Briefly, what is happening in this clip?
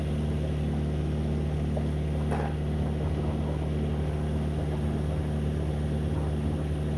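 Drain jetter's engine-driven high-pressure pump running steadily: a constant drone with an evenly pulsing undertone, and a few brief clicks along the way.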